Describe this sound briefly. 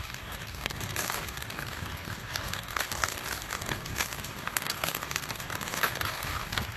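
Chicken wings sizzling on a flat stone slab heated by a wood fire, with the fire crackling and frequent small pops.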